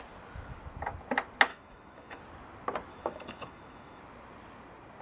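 Irregular light clicks and taps of small metal hand tools being handled, as screw extractor bits are tried for fit in a drilled-out bolt. About ten separate clicks, the sharpest about a second in.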